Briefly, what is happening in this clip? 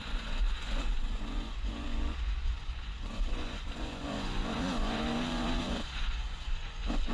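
Honda CR125 two-stroke dirt bike engine revving up and down while riding a rough dirt trail, with heavy wind rumble on the helmet microphone.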